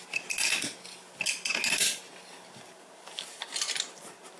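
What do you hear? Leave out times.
Adjustable wrench and tongue-and-groove pliers clicking and clinking against brass pipe fittings as threaded connections are tightened: an irregular run of short metallic clicks with brief pauses.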